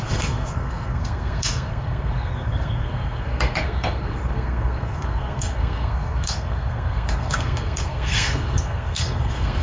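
Scattered small clicks and crinkles of a paper decal backing being picked at and peeled from the decal by hand, with one slightly longer scrape about two thirds of the way through, over a steady low hum.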